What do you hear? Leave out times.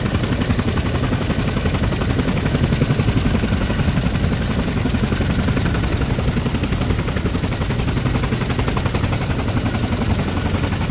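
Boeing CH-47 Chinook's twin turbine engines and tandem rotors running on the ground, a loud, steady, rapid chop of the blades.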